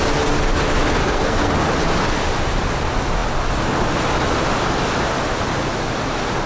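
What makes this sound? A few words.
ocean waves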